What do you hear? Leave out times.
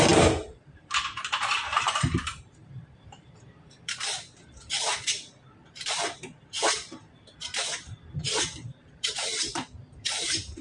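Loofah (sponge gourd) being peeled with a blade over a stainless steel sink.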